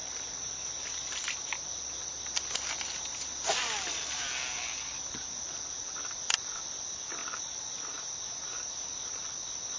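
Steady high-pitched insect chorus. It carries a few faint clicks, a short rush of noise about three and a half seconds in, and a sharp knock about six seconds in.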